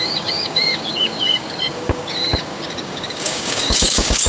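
A small bird chirping over and over, with two thumps about two seconds in. Then a loud rushing hiss sets in with a fast run of thuds, about seven a second, as the wheeled hang glider makes its takeoff run across the rock.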